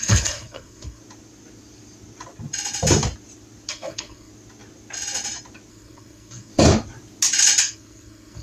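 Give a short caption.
Scattered clicks and metallic clinks of a hand tool and copper wire ends being worked at an electrical box, with short scratchy rustles between them and a few sharper knocks.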